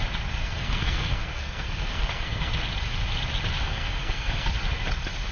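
Wind buffeting the microphone: a steady low rumble with a faint hiss above it.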